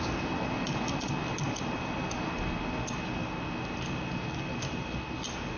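Light, irregular clicks and taps of small metal parts being handled and fitted together: a ball bearing, bolt and nut, with a metal tube pressed against them.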